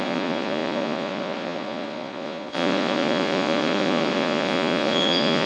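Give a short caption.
Potato packing machinery running continuously: a rattling, clattering mechanical noise with a steady motor hum underneath.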